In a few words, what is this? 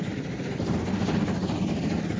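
steam train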